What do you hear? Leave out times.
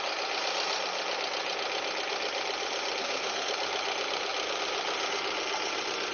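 Alfa Romeo 156 1.8 Twin Spark inline four-cylinder petrol engine idling steadily while still cold.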